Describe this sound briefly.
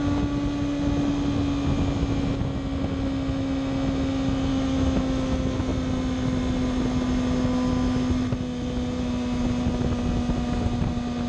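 Kawasaki ZX-6R 636 inline-four engine running at a steady highway cruise.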